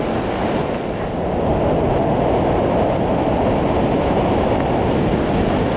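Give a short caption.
Wind rushing over a hang glider's wing-mounted camera in flight, a steady, loud rush of air.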